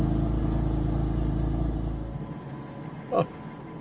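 BMW M4's twin-turbo straight-six running just after start-up, heard from inside the cabin; its steady, loud running note drops away about two and a half seconds in.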